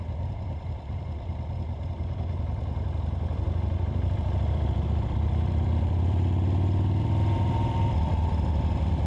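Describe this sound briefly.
Vehicle engine running on the move.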